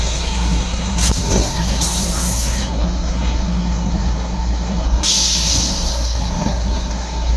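Steady low hum and rumble of an M7 commuter railcar heard inside its restroom, with two stretches of air hissing of about three seconds each and a sharp knock about one and a half seconds in.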